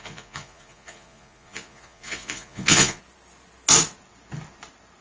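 Typing on a computer keyboard: scattered soft keystrokes, with two louder clicks about three and four seconds in.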